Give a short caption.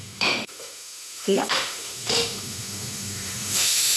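A coconut being husked and broken by hand: several irregular sharp knocks and scrapes.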